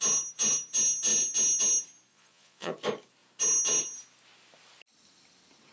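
A small wooden peg driven into a hole in a pine board with quick hammer blows, about three or four a second, in two runs with a short pause between. A thin high ring sounds over the strikes.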